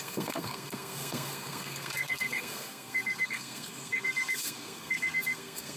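A car door latch clicks open, then the car's door-open warning chime sounds: a quick run of high beeps once a second, four times.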